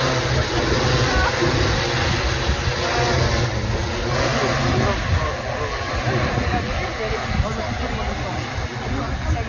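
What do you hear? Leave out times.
Large multirotor crop-spraying drone spinning up its rotors and lifting off.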